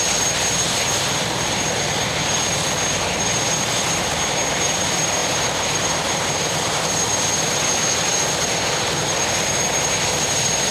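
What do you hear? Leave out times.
Turbine helicopter running steadily at close range, a loud even rush of rotor and engine noise with a high, steady turbine whine on top.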